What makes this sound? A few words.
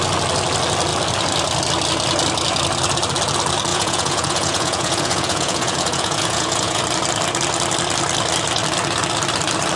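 drag car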